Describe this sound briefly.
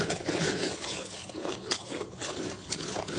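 Thick, fluffy freezer frost crunching, crackling and scraping as gloved hands scoop it up and squeeze it, a dense run of small crunches throughout.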